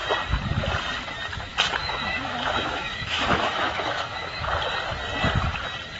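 Shallow muddy water sloshing and splashing as people wade through it and scoop with a woven basket, with a few sudden sharper sounds.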